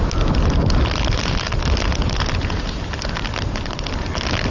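Cyclone wind and rain hitting the microphone: a steady low rumble of wind with many short sharp taps of raindrops.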